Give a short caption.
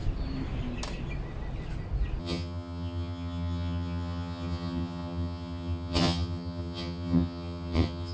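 Scattered sharp knocks over faint low background noise.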